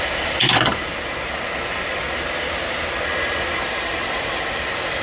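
Steady background hiss while hands work a fuel injector hose, broken once by a short, sharp clatter about half a second in.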